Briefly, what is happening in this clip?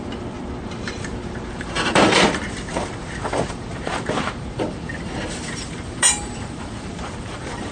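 Metal tongs and the metal lid of a propane furnace knocking and clinking against steel.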